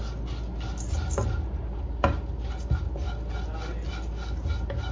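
Poha (flattened rice) being stirred and roasted in ghee in a kadhai: steady, repeated scraping through the dry flakes, with a few sharper knocks of the utensil against the pan.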